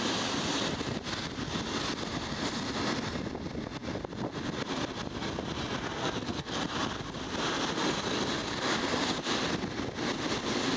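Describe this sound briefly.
Freight train of tank wagons passing close by at speed.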